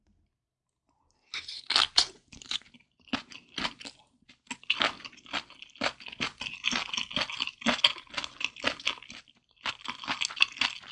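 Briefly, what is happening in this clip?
Close-miked chewing of malatang with tofu skin and glass noodles, in spells broken by a few short silences.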